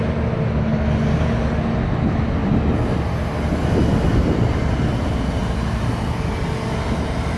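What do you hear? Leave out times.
Kobelco SK380XDLC-10 crawler excavator's steel tracks clanking in a fast, even clatter over its running diesel engine.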